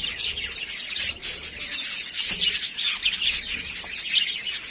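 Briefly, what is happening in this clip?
A group of budgerigars chirping and chattering without pause, many high calls overlapping at once.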